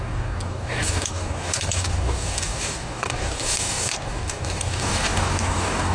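Sharp clicks and knocks of camera gear being handled, from a Mamiya RB67 medium-format camera and a tripod being set up: one click about a second in, a quick run of three just under two seconds in, and a few more between three and four seconds in.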